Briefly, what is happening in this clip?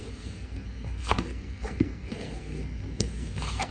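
Tarot cards being handled: quiet, irregular taps and rustles of the cards.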